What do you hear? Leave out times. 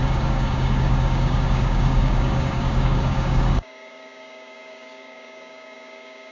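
Pickup truck engine idling with a steady low rumble.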